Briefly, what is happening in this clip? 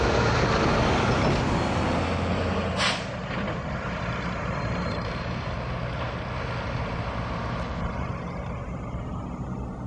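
Road traffic at a level crossing: a truck's engine running with a low hum.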